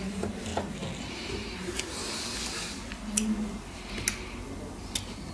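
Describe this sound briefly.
Metal tweezers clicking and scraping faintly against the small parts and connectors inside a smartphone: a soft scrape.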